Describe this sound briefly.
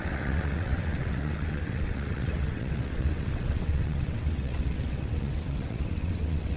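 Steady low outdoor rumble.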